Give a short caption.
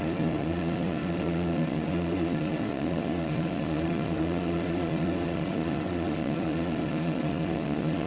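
Tractor engine running steadily under way on the road, a constant drone with a few steady humming tones and no change in speed.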